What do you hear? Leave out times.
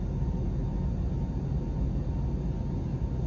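Steady in-flight cabin noise of an Airbus A321neo: a deep rumble of airflow and its Pratt & Whitney PW1100G geared turbofan engines.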